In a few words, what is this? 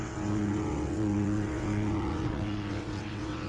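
ship horn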